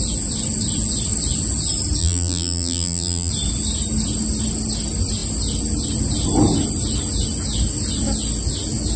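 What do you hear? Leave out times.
Insects calling.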